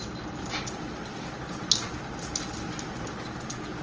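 Dogs' claws clicking and skittering irregularly on a tile floor as they scramble and turn.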